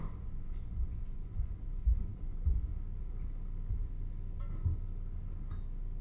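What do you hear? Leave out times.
A steady low hum.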